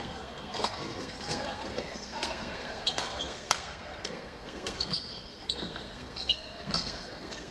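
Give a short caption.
Badminton play on several courts in a large gym: sharp racket-on-shuttlecock hits and short, high squeaks of court shoes on the wooden floor, scattered irregularly, over a murmur of voices.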